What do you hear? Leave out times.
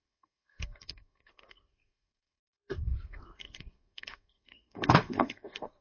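Irregular knocks, thuds and rattles of work on a stripped-out car interior.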